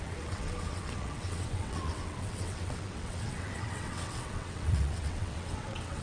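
Pencil writing on a paper textbook page: faint, irregular scratching strokes as a word is written. A soft low thump comes about four and a half seconds in.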